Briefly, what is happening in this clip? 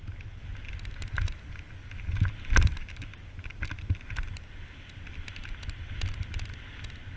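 Mountain bike descending a dirt forest trail fast: wind rushing over the camera microphone and tyres running on dirt.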